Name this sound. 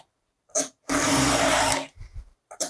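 cardboard cutting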